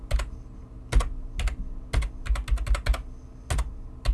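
Typing on a computer keyboard: a dozen or so irregular keystroke clicks, with a quicker run of keys near the middle.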